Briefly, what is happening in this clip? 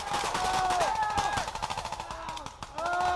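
Rapid rifle and machine-gun fire in bursts, blank rounds in a training ambush.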